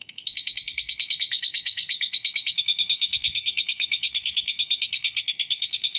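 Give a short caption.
Fischer's lovebird singing 'ngekek'.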